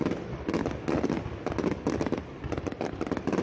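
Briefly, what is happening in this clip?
Aerial fireworks going off in a rapid, continuous run of crackles and pops, with no pause between bursts.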